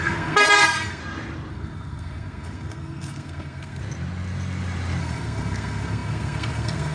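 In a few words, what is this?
vehicle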